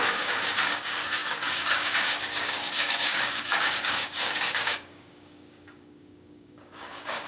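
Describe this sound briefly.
Small bristle scrub brush scrubbing soapy suds over the edge of a painted tray in quick back-and-forth strokes.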